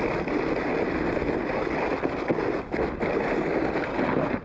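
A sled sliding fast down packed snow: a steady scraping hiss of the sled's bottom on the snow, mixed with wind on the microphone. It drops away sharply for a moment near the end.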